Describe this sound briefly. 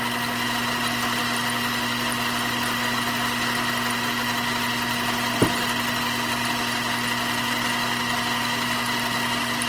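Sailrite 111 industrial compound-feed sewing machine running steadily at full speed to wind a bobbin: an even motor hum and whine, with a few light clicks.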